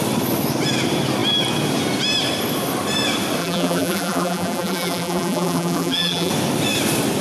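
Short, clear animal calls, each a quick rising-then-falling note, come in a bunch about one to three seconds in and again near the end. Under them runs a steady low outdoor rumble.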